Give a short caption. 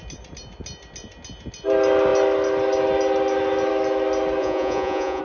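Canadian National diesel freight locomotive's multi-note air horn sounding three blasts, long, short, long, with the lowest note dropping slightly late in the last blast. Under it runs the steady low rumble of the approaching locomotives and train.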